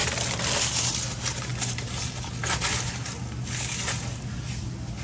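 Shopping cart clattering and rattling as it is loaded with a plastic-wrapped case of bottled water and pushed along, with irregular crackles of the plastic wrap over a steady low hum.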